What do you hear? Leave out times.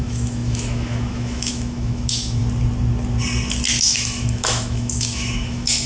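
Steamed blue swimming crab shells being cracked and pulled apart by hand: a dozen or so sharp, irregular cracks and snaps of shell, over a steady low hum.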